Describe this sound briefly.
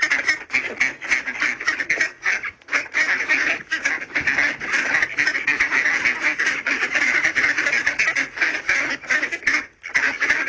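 A flock of domestic ducks quacking continuously in a dense, overlapping chorus of short, loud calls.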